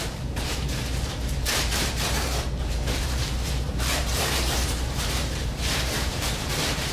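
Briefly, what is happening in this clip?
Dry rustling and scraping noise, dense and uneven, with a few sharp clicks, over a steady low hum.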